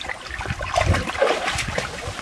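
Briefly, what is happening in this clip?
Irregular splashing and sloshing of shallow stream water as a person wades and gropes with his hands along the bank, catching a catfish by hand.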